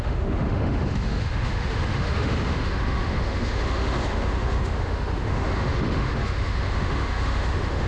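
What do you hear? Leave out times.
Honda Africa Twin 1100's parallel-twin engine running steadily while riding over a rough dirt track, with wind buffeting the microphone.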